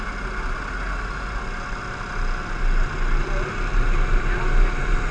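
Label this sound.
truck engine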